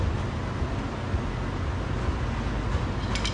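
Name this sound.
hiss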